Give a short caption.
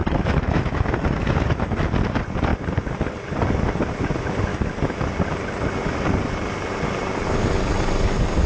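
Helicopter rotor and engine noise heard from aboard the aircraft.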